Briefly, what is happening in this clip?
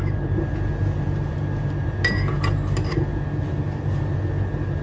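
A metal spoon clinks and taps against a small ceramic bowl while scooping and spreading mayonnaise, in two short clusters of clinks.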